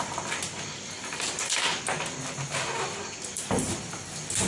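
Insulating tape being peeled off the winding of a small power transformer: three short scratchy tearing pulls, the loudest a little under two seconds in and two more near the end, with light handling of the part in between.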